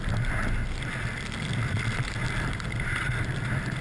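Skis swishing and sliding through deep powder snow in soft, recurring hisses, with a low rumble underneath and a few faint knocks.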